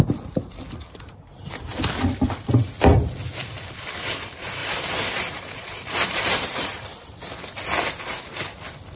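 Thin disposable plastic gloves crinkling and rustling as they are pulled onto the hands, with one knock about three seconds in.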